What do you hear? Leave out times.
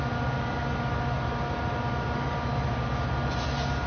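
Metra commuter train standing with its two F40PH-3 diesel locomotives idling: a steady low rumble with a few steady held tones.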